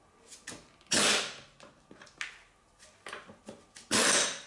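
Air impact wrench working the rear axle nut of a Honda Today scooter in two short bursts, about a second in and again near the end, with a few light clicks between them.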